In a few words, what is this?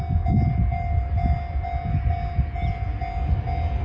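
level crossing signal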